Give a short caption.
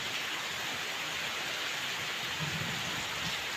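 Heavy rain pouring steadily off a roof's edge onto wet ground.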